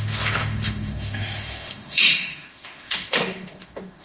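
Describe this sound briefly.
Wrench clinking and scraping on the air line fittings of a truck's drive-axle air brake chamber as they are loosened.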